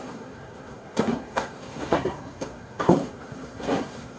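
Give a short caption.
Brown packing paper rustling and crinkling as ceramic bowls are unwrapped, with the bowls clunking down on a stone countertop.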